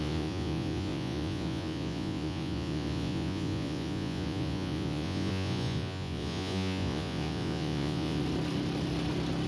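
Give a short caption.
Motorcycle engine running while riding along a road, with heavy wind rush on the microphone.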